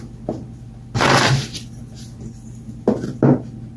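Bench grinder being shifted by hand on its plywood riser block: a short scrape across the wood about a second in, then two sharp knocks a little after three seconds as a steel rule is set against the wheel.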